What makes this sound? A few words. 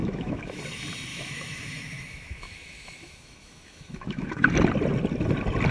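scuba regulator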